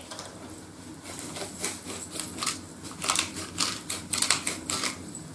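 Pepper mill being twisted over a frying pan, grinding black pepper in a run of short, dry clicks. The clicks start about one and a half seconds in and come thickest in the second half.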